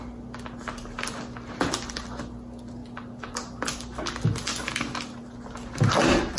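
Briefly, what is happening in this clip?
A shipping package being opened by hand: scattered rustling, tearing and light knocks of packing material.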